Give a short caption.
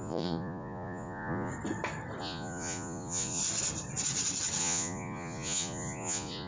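Tableware being handled on a ceramic bowl: about six sharp, separate clinks.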